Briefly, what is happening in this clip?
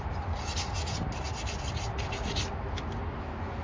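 Sandpaper rubbed in quick back-and-forth strokes over the rusty grooves of a ribbed belt pulley, cleaning the rust off.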